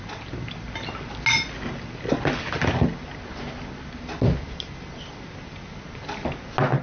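Metal spoon clinking and scraping against a ceramic soup plate during eating: a few sharp, ringing clinks, the loudest about one and a half seconds in and about six and a half seconds in, with softer knocks between.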